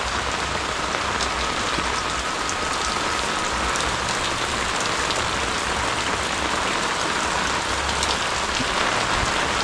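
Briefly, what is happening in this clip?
Heavy rain falling steadily on clay-tile roofs and the thick vegetation around them.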